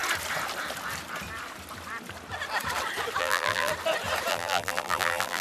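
Many ducks quacking, short calls overlapping one another, over a steady low drumbeat of about three beats a second.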